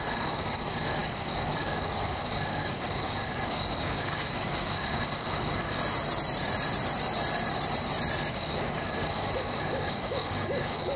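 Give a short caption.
Night forest ambience.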